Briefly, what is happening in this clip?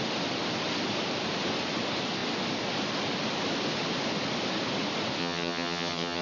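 Whitewater rapids rushing steadily, a creek running high (about 1820 cfs).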